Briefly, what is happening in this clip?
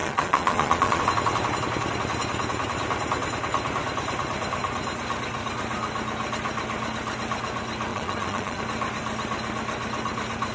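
Mini half-feed rice harvester's engine starting.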